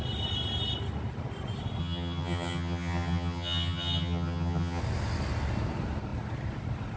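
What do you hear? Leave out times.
Busy street traffic: a steady low engine drone with several short, high-pitched horn toots scattered through.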